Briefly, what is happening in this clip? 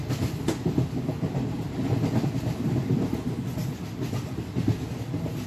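A train running on rails: a steady rumble with many small clicks of the wheels on the track.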